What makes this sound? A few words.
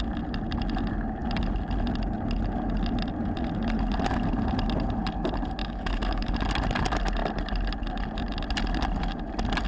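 mountain bike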